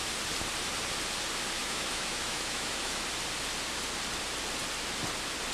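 Steady, even rushing hiss with no pitch or rhythm, holding the same level throughout.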